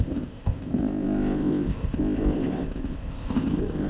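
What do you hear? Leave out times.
Dirt bike engine ridden hard, its pitch climbing and falling again and again as the throttle is opened and closed.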